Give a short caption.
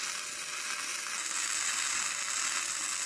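Electric welding arc from an HBM200 welder burning on a steel mower frame: a steady, loud crackling hiss.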